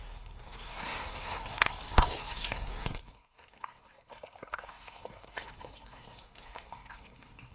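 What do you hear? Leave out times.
Water poured from a plastic water carrier splashing onto whole raw chickens in a steel tray as they are washed by hand.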